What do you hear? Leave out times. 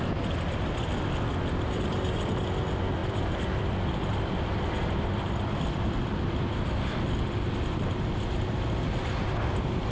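Motorcycle engine running while riding in city traffic, its pitch rising and falling with the throttle, over steady rushing road and wind noise.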